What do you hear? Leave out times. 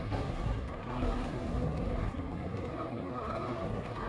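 Traxxas X-Maxx RC monster truck driving hard over dirt, heard from a camera mounted on the truck: its Hobbywing Max6 brushless motor and WFO gears whine, coming and going, over the clatter of the drivetrain, tyres and chassis.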